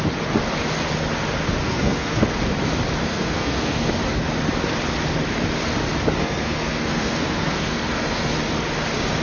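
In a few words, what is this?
motorboat engine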